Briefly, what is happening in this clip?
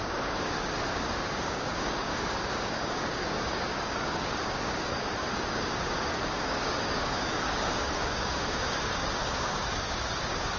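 Steady rush of wind over the onboard camera's microphone on a Phantom FX61 flying wing in flight.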